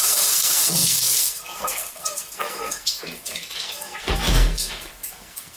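Shower running with a steady hiss of water, cutting off about one and a half seconds in. Then scattered light clicks and a single loud thump about four and a half seconds in.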